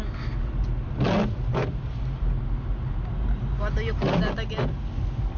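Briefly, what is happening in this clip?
Car driving, heard from inside the cabin: a steady low rumble of engine and tyres on a wet road.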